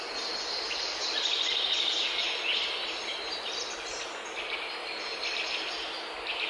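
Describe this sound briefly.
Forest birdsong: several small songbirds singing over an even background hiss.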